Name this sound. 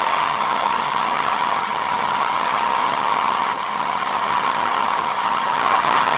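hair dryer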